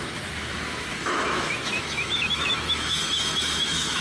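Outdoor ambience with small birds chirping: a run of short, high, repeated chirps starts about two seconds in. A brief rush of noise comes just over a second in.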